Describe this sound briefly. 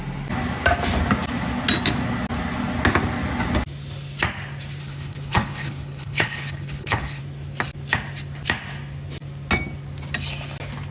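Kitchen knife chopping tomato on a wooden cutting board.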